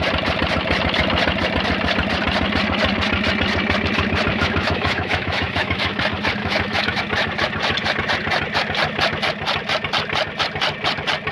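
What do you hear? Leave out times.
Small stationary diesel engine running steadily with a rapid, even beat, driving a belt-driven chaff cutter that is chopping green fodder as it is fed in.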